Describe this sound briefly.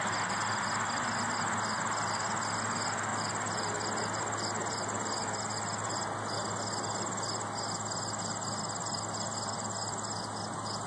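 Crickets chirping steadily in a late-summer garden.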